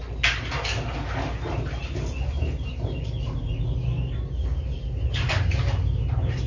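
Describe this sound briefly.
Metal pot and utensil clatter.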